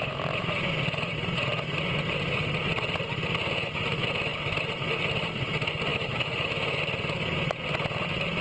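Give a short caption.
Quarter midget race car's small single-cylinder engine running steadily at racing speed, heard up close from on board the car, with the engines of the other quarter midgets around it.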